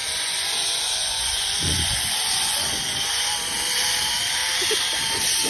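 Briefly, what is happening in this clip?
Zip-line trolley running along its steel cable, its pulleys giving a whine that slowly drops in pitch, under loud wind rushing over a body-worn microphone.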